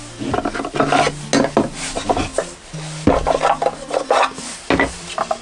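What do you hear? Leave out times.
Wooden bandsaw-box drawers slid out of the box body and set down one by one on a plastic workbench top: a run of irregular wooden knocks and clunks with rubbing scrapes between them.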